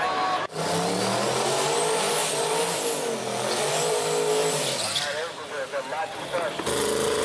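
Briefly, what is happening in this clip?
Several cars' engines revving hard at the drag strip, each held at high revs with the pitch sliding up and down.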